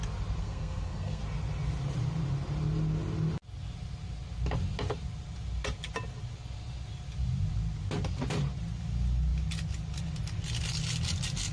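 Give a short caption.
Cooking handling sounds at an instant-noodle pot on an induction cooktop: chopsticks and the pot's clip-on handle clink and knock against the pot in scattered sharp clicks, over a steady low hum.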